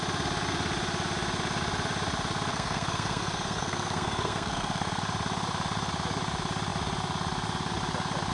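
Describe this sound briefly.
Engine of a crop sprayer running steadily at constant speed while it sprays.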